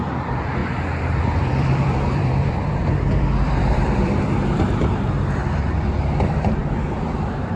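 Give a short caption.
Road traffic on a multi-lane street.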